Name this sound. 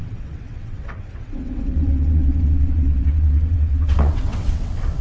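rumble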